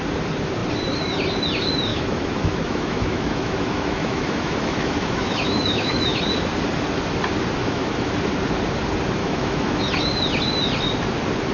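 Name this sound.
bird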